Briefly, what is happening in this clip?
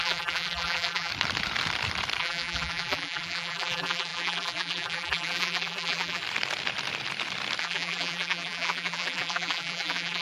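Steady rain falling on wet ground, an even hiss with a fine patter of drops.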